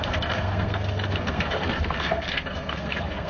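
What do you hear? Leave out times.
John Deere 6930 tractor's six-cylinder diesel running under load while pulling a Unia Mars 4 m cultivator, mixed with a dense clatter of the cultivator's tines and rollers working the soil.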